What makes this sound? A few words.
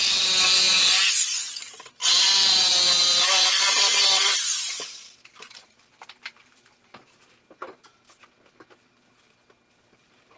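jigsaw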